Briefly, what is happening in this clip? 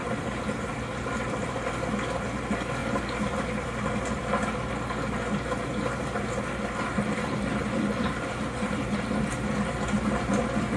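Aquarium air bubbler running: a steady stream of air bubbles rising and popping at the water surface, with a faint steady hum underneath.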